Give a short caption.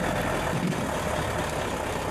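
Heavy off-road trial trucks' diesel engines running as they crawl over rocks.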